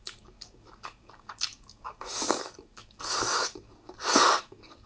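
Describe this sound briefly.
Close-miked chewing of chewy stir-fried gopchang (intestines): dense soft wet smacking and clicking.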